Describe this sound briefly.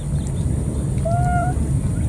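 Two short pitched animal calls over a steady low rumble and a thin high hiss.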